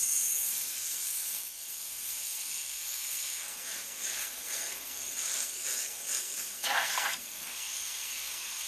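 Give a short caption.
Airbrush spraying white paint with a steady hiss of air.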